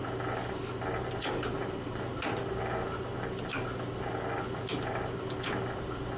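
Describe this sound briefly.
Steenbeck flatbed film editing table running, with a steady motor hum. Sharp clicks and knocks from its control levers come now and then.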